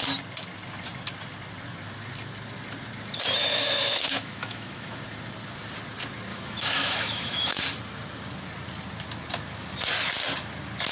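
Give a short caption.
Socket wrench turning bolts on a Nissan MR18 engine block.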